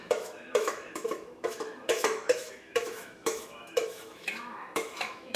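Stainless steel mixing bowl knocked and scraped by hand as meatloaf mixture is emptied out of it: a quick run of sharp knocks, about two or three a second, each leaving a short metallic ring.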